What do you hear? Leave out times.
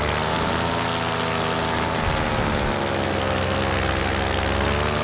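Paramotor's Vittorazi Moster 185 two-stroke engine and propeller running steadily in flight, its pitch drifting gently up and down, over a steady rush of air.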